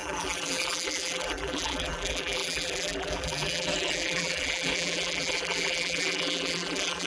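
RC4WD C2X scale crawler driving over loose sand and stones: its electric motor and geared drivetrain whining, mixed with the noise of the tyres on the dirt. The sound drops off abruptly about a second before the end.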